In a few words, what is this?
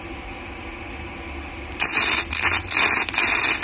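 welding arc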